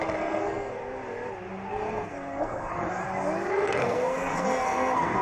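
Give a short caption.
Two drift cars sliding in tandem, their engines revving hard with the pitch rising and falling as the throttle is worked, over the squeal of spinning rear tyres.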